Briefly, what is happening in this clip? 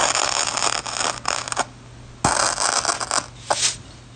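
Flat metal tool scraping and cutting through packed coloured sand, a crunchy grating sound.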